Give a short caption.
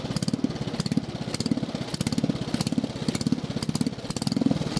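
A 1979 Toro walk-behind lawn mower's small engine running.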